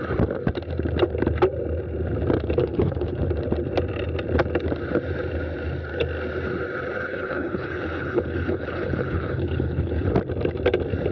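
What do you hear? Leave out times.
Mountain bike rolling fast down a dirt singletrack: a continuous rushing noise full of clatters and knocks as the bike rattles over rocks and roots, with a steady high whir that comes and goes.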